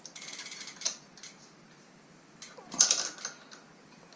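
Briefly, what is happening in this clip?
Metal clicks and scrapes of a crank puller being threaded into a bicycle's left crank arm and turned to pull the crank off.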